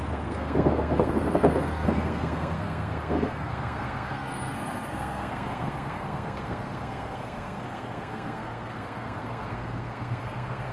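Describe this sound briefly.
Corvettes passing at low speed in a slow line, engines running steadily under the road and tyre noise.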